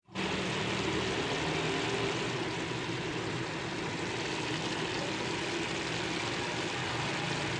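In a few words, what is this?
frying meat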